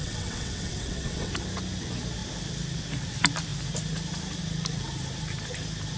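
Dry leaf litter crackling in short, scattered clicks as macaques move and handle things on the forest floor, one sharper crack a little past halfway. A steady low rumble underlies it.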